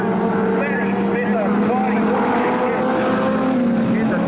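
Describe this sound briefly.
Junior sedan race cars running together on a dirt speedway oval, their engines held at high revs in a steady drone.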